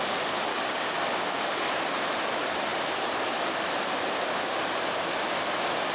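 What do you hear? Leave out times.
Heavy flow of river water pouring over a dam's spillway: a steady, even rushing of falling water.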